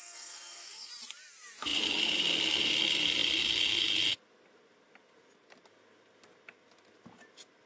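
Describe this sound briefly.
A handheld grinder working steel tubing clamped in a vise. Its motor whine drops in pitch as it bears into the metal.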